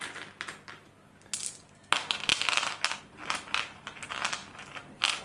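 A handful of dice clicking together as they are shaken in the hand and rolled out onto a gaming mat. The clatter comes in scattered clicks, densest about two and a half seconds in.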